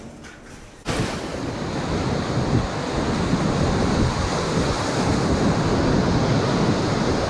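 Whitewater rapids on the White Salmon River rushing and churning around a packraft, loud and steady. The sound cuts in suddenly about half a second in and dips briefly near the end.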